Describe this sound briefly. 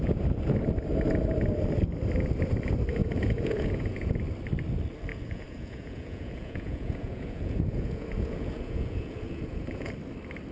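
Mountain bike descending fast: wind buffeting the bike-mounted camera's microphone over rolling tyre rumble.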